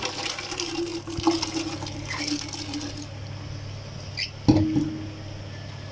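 Soaked wheat grains and their soaking water poured into a metal pressure-cooker pot, splashing and pattering, tailing off about halfway through. A single knock with a short ring comes about four and a half seconds in.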